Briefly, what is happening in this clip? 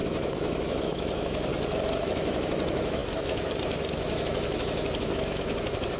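Rental go-kart's petrol engine running hard through a lap, its pitch rising and falling as the throttle is lifted into corners and opened out of them.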